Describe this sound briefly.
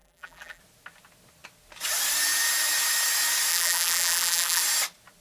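Bosch electric driver running in reverse to back out 4 mm Allen screws.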